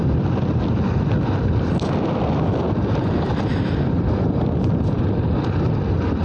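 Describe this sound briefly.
Motorcycle under way: the engine runs with its pitch rising and falling as the throttle opens and closes, under a steady rush of wind and road noise on the bike-mounted microphone.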